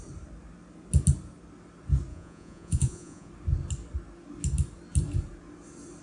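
About ten faint clicks of a computer mouse, spaced irregularly and some in quick pairs.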